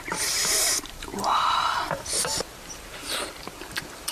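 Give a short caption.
Close-up mouth sounds of a person eating fish with her hands: lip smacks, chewing and many sharp clicks.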